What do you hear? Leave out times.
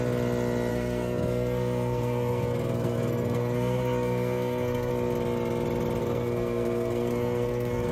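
Ski-Doo snowmobile engine running steadily at trail speed.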